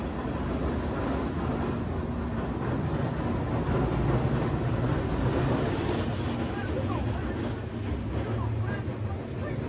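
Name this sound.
streetcar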